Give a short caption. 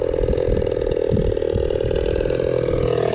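Radio-controlled model airplane's engine running with a steady note.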